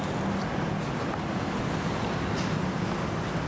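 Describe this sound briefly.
Steady road traffic noise, with faint cuts of a machete paring the husk of a green coconut.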